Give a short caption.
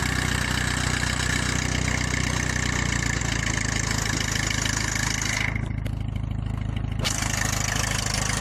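1946 Case VAC tractor's four-cylinder engine running steadily while the tractor is driven.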